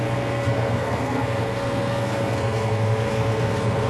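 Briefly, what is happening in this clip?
Skid steer loader's engine running steadily while its hydraulically driven Sweepster hopper broom sweeps gravel off asphalt, with many small clicks and rattles of gravel.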